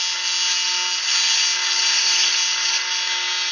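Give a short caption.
TIG welding arc on a Daewoo Lanos 1.5 aluminium cylinder head, welding up heat cracks in a combustion chamber: a steady buzzing hiss.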